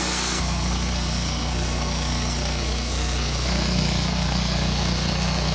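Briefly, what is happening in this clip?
Wood-Mizer LT15 Start portable band sawmill running steadily while its band blade cuts boards from a Douglas fir log.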